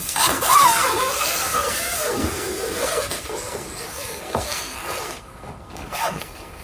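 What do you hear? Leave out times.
Zips and nylon fabric of a Polaris D1 tent being worked by hand while it is set up: a string of irregular scratchy strokes with short pauses between them.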